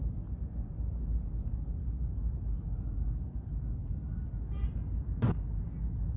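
Lakeside outdoor ambience: a steady low rumble, with faint high chirps repeating three or four times a second and a single sharp click about five seconds in.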